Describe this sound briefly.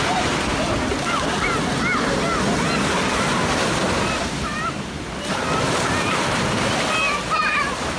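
Ocean surf washing up the beach as a steady rush of water.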